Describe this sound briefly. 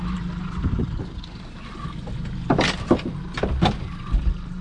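Boat motor running steadily at low speed, with scattered sharp knocks and water noise over it.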